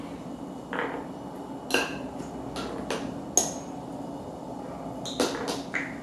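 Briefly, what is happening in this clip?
A utensil scraping and tapping against a glass bowl while soaked bread mixture is pushed into the Rollie egg cooker's tube. Scattered light clicks and knocks sound irregularly, over a faint steady hum.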